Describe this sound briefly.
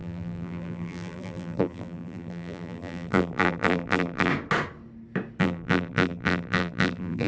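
A few single knocks.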